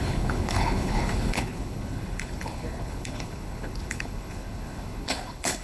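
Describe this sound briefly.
Sharp clicks of the Tomb guards' metal-tapped heels striking and snapping together on the stone plaza as they face, turn and step: a series of single clicks.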